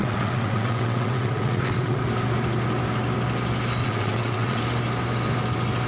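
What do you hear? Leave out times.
Steady low drone of heavy diesel machinery running without a break, with faint steady whining tones above it.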